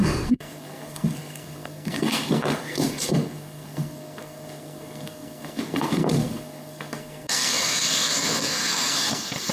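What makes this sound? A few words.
vacuum cleaner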